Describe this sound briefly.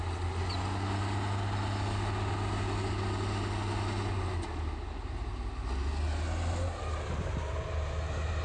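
Heavy diesel engines of earthmoving machines working, such as bulldozers pushing soil.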